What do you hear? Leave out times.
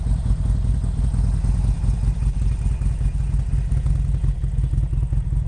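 Harley-Davidson Sportster XL883L SuperLow's 883 cc air-cooled V-twin idling steadily with an even, pulsing beat.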